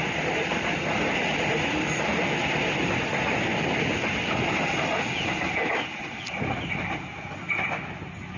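Double-deck electric passenger train running past on the adjacent track, a steady rumble of wheels on rail with clacks over the rail joints. The noise eases about five and a half seconds in as the last car goes by.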